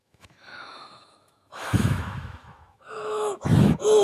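A person's breathing close to the microphone: a soft breath, then a loud breathy rush like a gasp or sigh, and a short voiced sound falling in pitch near the end.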